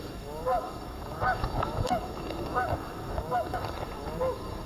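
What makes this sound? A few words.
goose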